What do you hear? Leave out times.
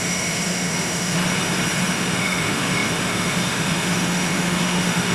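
F/A-18 Hornet jet engines running on the ground: a steady high whine made of several held tones over a low hum.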